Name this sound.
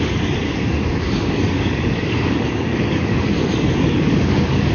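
freight train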